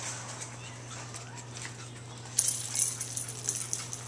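Chihuahua puppies playing on a tile floor: a fast patter of claws clicking on the tiles starts a little past halfway, with faint puppy whimpers.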